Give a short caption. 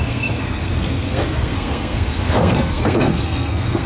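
Scattered metallic clicks and clunks over a steady low rumble: a Ford Fiesta's hood being released, lifted and propped, and parts handled in the engine bay.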